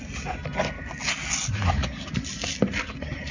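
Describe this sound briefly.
Cardboard backing of a blister pack being torn open by hand in a series of irregular rips.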